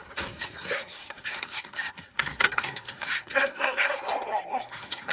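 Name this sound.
dog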